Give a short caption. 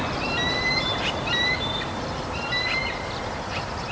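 Bald eagle giving runs of short, high chirping warning calls, repeated continuously, at an intruding eagle nearby. A steady low background rumble lies under the calls.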